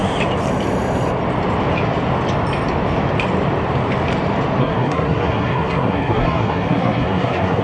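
Distant diesel passenger train running across a steel cantilever railway bridge: a steady low rumble with an even hiss over it.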